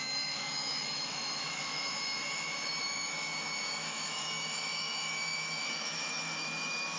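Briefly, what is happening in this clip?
AiResearch Garrett GTP70-9 turboshaft APU spooling up during start-up.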